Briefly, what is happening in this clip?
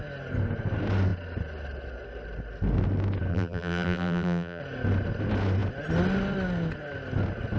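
Stihl FS 460 clearing saw's two-stroke engine revving up and down over and over as its circular blade cuts through saplings and undergrowth, with sharp clicks as the blade strikes stems.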